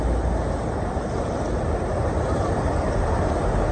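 Steady rumble of slow traffic driving through floodwater on a flooded road, growing slightly louder toward the end.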